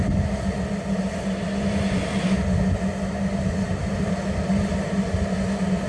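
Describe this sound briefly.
Narrow-gauge steam train with a steady low hum and hissing steam.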